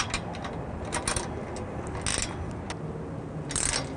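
Allen wrench and 10 mm wrench working the bolt of a B24 radio's metal pole-mount bracket, tightening the loose mount: scattered small metal clicks and ticks, with two short, louder scrapes, one about halfway through and one near the end.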